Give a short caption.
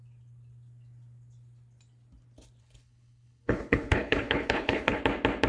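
A rotary tool with a small cutting disc whines as it cuts sheet metal.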